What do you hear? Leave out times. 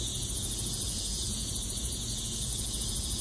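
Insects chirping in steady, regular pulses, over a faint low hum.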